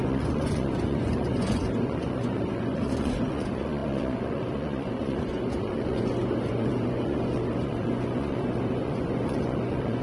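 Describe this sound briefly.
Steady drone of a car driving along at a constant speed, heard from inside the cabin: road and engine noise.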